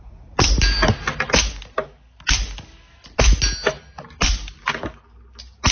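Suppressed pistol firing about six shots at roughly one a second, each a sharp report, with brief high metallic pings ringing after some of the shots.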